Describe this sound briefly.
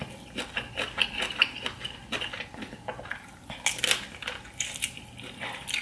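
Close-miked chewing and wet mouth and lip smacking while eating sauced seafood, a steady run of many short, sticky clicks.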